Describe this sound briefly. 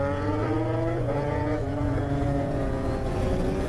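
Sport motorcycle engine accelerating hard through the gears.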